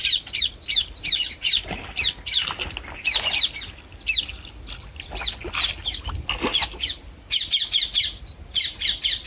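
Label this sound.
bird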